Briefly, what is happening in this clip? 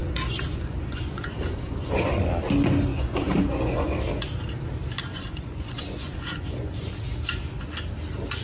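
Metal clicks and clinks of pliers and a steel hood latch assembly being handled while a small coil spring is worked back into the latch.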